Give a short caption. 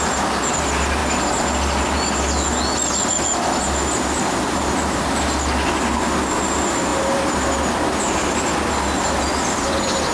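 Small garden songbirds calling: thin, high chirps and short trills come and go throughout over a steady background hiss.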